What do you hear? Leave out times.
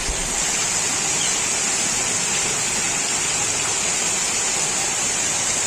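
Steady heavy rain, an even rush of falling water.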